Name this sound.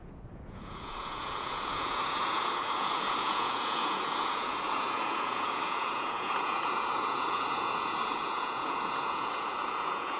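camping stove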